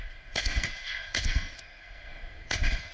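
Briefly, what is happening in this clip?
Hunting rifle fired in quick succession during a wild boar drive.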